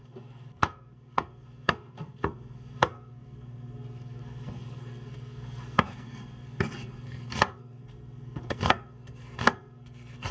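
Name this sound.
kitchen knife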